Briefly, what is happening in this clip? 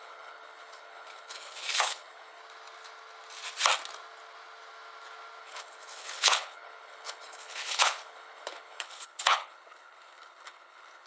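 Kitchen knife cutting onion and potatoes on a cutting board: a stretch of dense crackly cutting and handling.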